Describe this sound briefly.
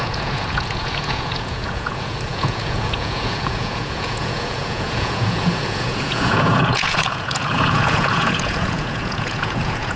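Jet ski riding through rough, storm-driven surf.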